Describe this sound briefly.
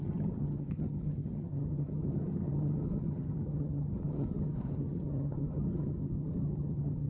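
Dog sled moving over a snowy trail.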